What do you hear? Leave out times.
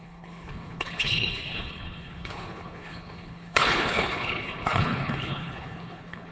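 Badminton rally: racket strikes on a shuttlecock and players' footwork with shoe squeaks on the court floor, echoing in a sports hall.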